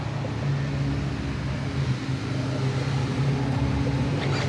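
Steady low mechanical hum of a running machine, with a short tap about four and a half seconds in.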